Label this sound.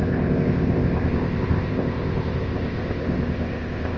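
motorcycle engine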